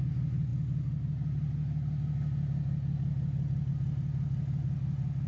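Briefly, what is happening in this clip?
Nissan 370Z's 3.7-litre V6 idling steadily through a Flashark aftermarket catback exhaust, heard at the tailpipes.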